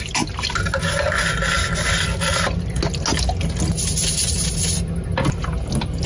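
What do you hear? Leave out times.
Dishes being washed by hand at a stainless steel sink: a scrubbing brush rubbing a small metal cup, water splashing, and a few sharp clinks of cup and knife against the sink's wire rack.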